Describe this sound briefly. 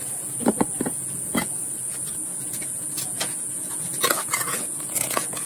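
A metal ladle stirring thin, simmering hog plum chutney in an aluminium pot, with sharp clinks and knocks of metal on the pot.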